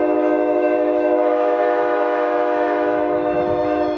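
Diesel locomotive air horn sounding one long chord of several notes held steady, cutting off about four seconds in.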